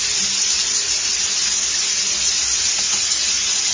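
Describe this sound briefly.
Shower running, its spray falling steadily onto a tiled floor.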